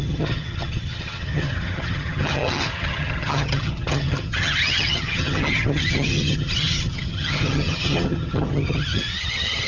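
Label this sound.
RC truck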